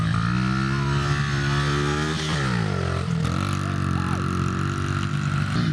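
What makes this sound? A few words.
pit bike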